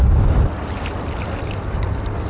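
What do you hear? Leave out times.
Wind buffeting the microphone.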